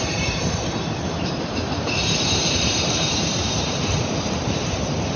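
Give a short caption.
Freight cars of a CSX manifest train, flatcars and tank cars, rolling steadily past with a constant rumble of wheels on rail.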